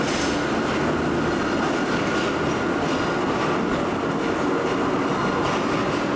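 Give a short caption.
Hakone Tozan Railway electric train pulling out of the station, its nose-suspended traction motors growling as it gets under way and the cars roll past, with some wheel squeal.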